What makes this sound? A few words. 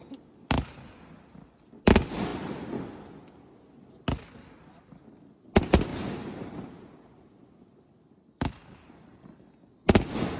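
fireworks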